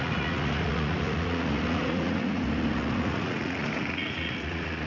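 Road noise of a moving city bus in heavy traffic, heard from inside the bus: the bus engine running with a steady low hum under the noise of surrounding vehicles.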